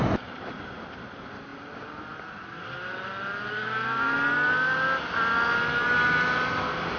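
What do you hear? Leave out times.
Motorcycle at highway speed, a heavy rush of wind over the engine.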